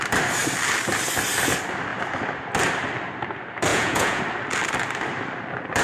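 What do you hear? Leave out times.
Fireworks and firecrackers going off without pause: a dense crackle of many overlapping bangs and pops.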